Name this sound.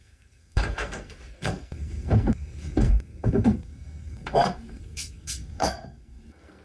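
spray can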